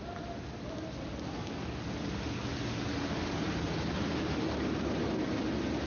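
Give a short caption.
Steady rain falling on a wet city street, an even hiss of drops on pavement.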